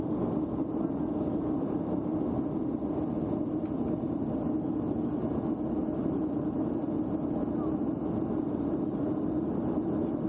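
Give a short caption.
Jet airliner cabin noise in flight: a steady drone of engines and rushing air heard from a window seat, strongest in the low-middle range.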